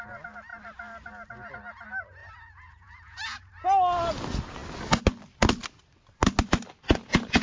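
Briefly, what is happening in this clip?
Snow goose calls: a few loud yelps.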